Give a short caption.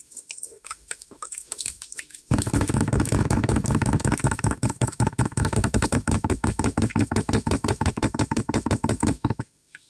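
Water sloshing and dripping in a gold pan as the fine gold concentrate is washed.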